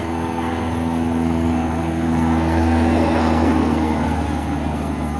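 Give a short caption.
An engine running steadily, with a steady hum and low rumble.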